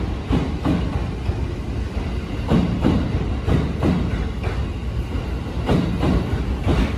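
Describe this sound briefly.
JR East E531 series electric train rolling past the platform: a steady low running rumble with repeated clacks of its wheels passing over rail joints.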